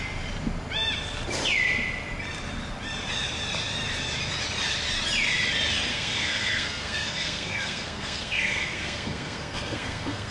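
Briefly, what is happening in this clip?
Bird calling over and over.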